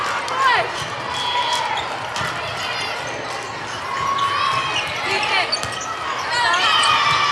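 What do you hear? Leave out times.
Indoor volleyball play: the ball being struck and hitting the floor in sharp knocks, with players calling out and a constant din of voices, all echoing in a large hall.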